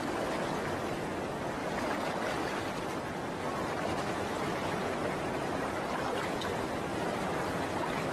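Shallow stream water running steadily over rocks, with a few small splashes in the second half.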